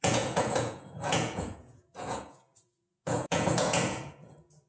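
Two adjustable wrenches clinking and scraping against a brass gas adapter as it is tightened onto a propane dryer's gas inlet, in three short bouts of metal clatter.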